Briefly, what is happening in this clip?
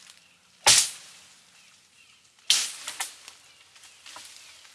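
Sword blade chopping into the branches of a felled tree.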